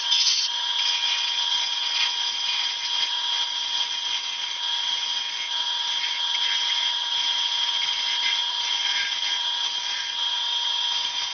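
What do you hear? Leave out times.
Wood lathe spinning a large pecan bowl while a bowl gouge cuts the inside wall: a steady hissing cut over a high, steady machine whine.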